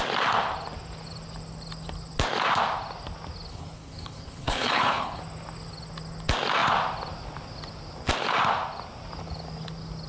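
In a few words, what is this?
pistol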